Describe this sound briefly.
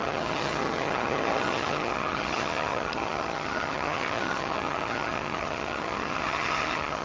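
Airbus A350's twin Rolls-Royce Trent XWB turbofans at takeoff thrust as the airliner lifts off and climbs away: a loud jet roar with steady fan tones.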